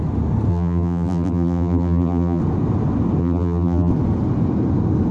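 Steady road noise inside the cabin of a moving car: a low, even rumble of tyres and engine at cruising speed.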